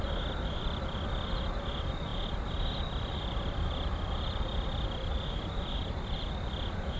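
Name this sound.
cricket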